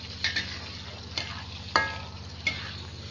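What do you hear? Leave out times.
Ground chili paste sizzling in hot oil in a steel wok: a steady frying hiss.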